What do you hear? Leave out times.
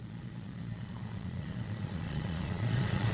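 GE ES44DC and EMD SD70ACe diesel locomotives leading a freight train on approach, their engines' low drone growing steadily louder as they come closer.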